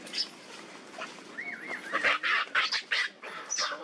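Macaques screaming during a chase and attack: a short wavering squeal, then a run of harsh, loud screams, about three a second, through the second half.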